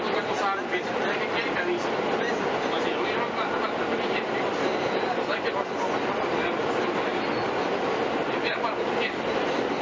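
R160A subway car in motion, heard from inside the car: a loud, steady rumble of the wheels on the rails and the car body.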